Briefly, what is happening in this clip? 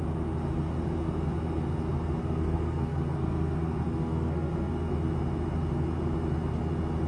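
Steady in-flight cabin drone of a Boeing 737-700, its CFM56-7B turbofan engines heard from inside the cabin, with a faint steady whine above the low rumble.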